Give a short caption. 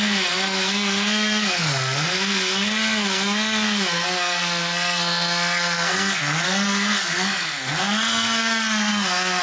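Two-stroke chainsaw running at high speed and cutting into the base of an oak trunk. Its engine note dips and recovers again and again as the chain loads in the cut.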